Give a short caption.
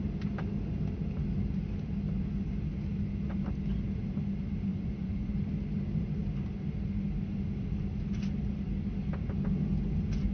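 Steady cabin rumble inside a Boeing 737-900 taxiing, with a constant low hum from its CFM56-7B engines and airframe, and a few faint clicks.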